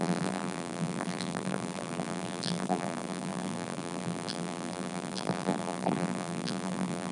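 Raindrops tapping at irregular moments on the GoPro 5's housing, over a steady hiss of rain; one tap a little past five and a half seconds in is louder than the rest.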